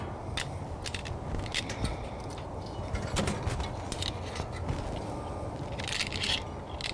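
Scattered light clicks and scrapes of metal tongs on a steel grill grate as thick filet mignon steaks are lifted off, with a couple of short louder scuffs.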